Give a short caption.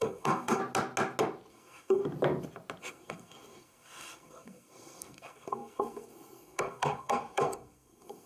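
A hand-forged wood chisel being struck to cut a shallow recess into wood, in quick runs of several light taps with short pauses between them.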